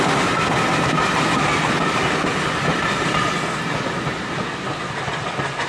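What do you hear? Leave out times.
Steam locomotive hauling a train past at speed: a rapid, even beat of exhaust and wheels on the rails.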